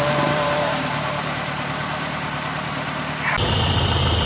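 Off-road 4x4 vehicle engine running steadily. About three and a half seconds in, the sound changes abruptly and becomes louder and deeper.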